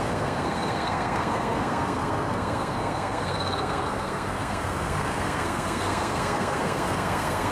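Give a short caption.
Steady road traffic noise with an engine running in it.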